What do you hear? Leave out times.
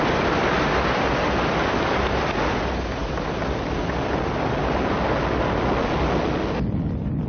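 Ariane 5 rocket at liftoff, its Vulcain main engine and two solid boosters making a steady, noisy low rumble.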